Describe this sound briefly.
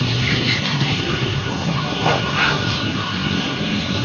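Kitchen knife cutting through boiled pork belly onto a wooden board.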